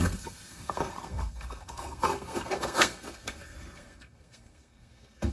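Rustling and light knocks of items being handled and set down on a table, with several short sharp knocks spread through it and a quieter stretch shortly before a last knock near the end.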